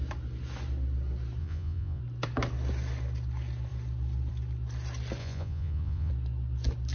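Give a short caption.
Scattered knocks and clatters of kitchen work, a knife on a plastic cutting board and a bowl being handled, as chopped cabbage is gathered up. A steady low hum runs underneath.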